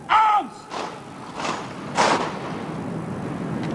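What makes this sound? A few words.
drill command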